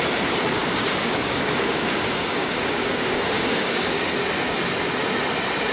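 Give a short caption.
Loaded intermodal freight train passing close by: container and swap-body wagons rolling over the rails with a loud, steady rumble and wheel noise.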